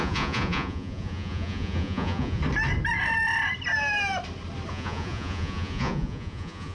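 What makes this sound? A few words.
rooster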